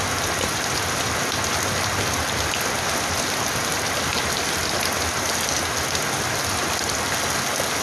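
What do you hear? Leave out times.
Steady rain: an even hiss with many scattered sharp drop ticks.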